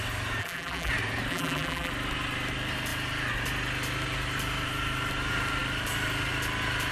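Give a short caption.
Suzuki KingQuad 750 ATV engine running steadily while the quad is ridden, with a faint whine that rises and falls.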